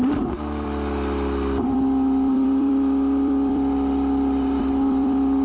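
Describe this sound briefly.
Ferrari SF90 Spider's twin-turbo V8 through a Novitec exhaust with sport metal catalysts and carbon tailpipes, driven at steady revs.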